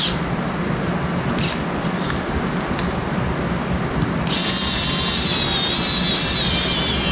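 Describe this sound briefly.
Electric precision screwdriver whirring in short runs while turning the small screws of a cinewhoop drone's prop guards.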